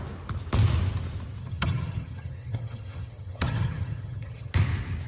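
Basketball bouncing on a hardwood gym floor: four sharp bounces, one to two seconds apart, each with a deep thud and a short echo from the hall.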